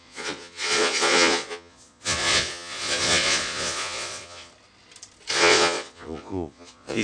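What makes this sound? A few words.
ice and salt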